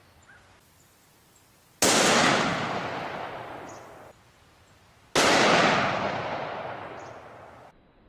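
Two rifle shots from an AR-15 carbine with a 16-inch barrel, firing 5.56mm NATO XM193 55-grain full metal jacket, about three seconds apart. Each one cracks sharply and rings out for about two seconds before cutting off.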